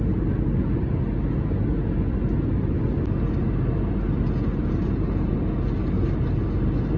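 Steady low drone of jet engines and airflow, heard inside a jet airliner's cabin in cruise.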